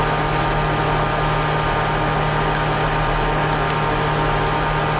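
Steady electrical hum with a faint even hiss, unchanging throughout.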